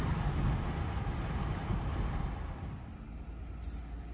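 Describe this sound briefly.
Road and engine rumble inside the cabin of a 2015 Dodge Grand Caravan minivan driving at about 40 mph.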